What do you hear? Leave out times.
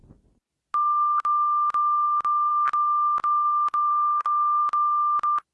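Test-pattern reference tone.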